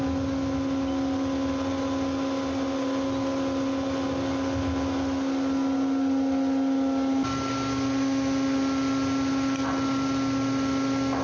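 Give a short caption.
Ship's machinery droning on deck: a loud, steady hum held on one pitch with overtones, unchanging throughout, with a few faint knocks over it.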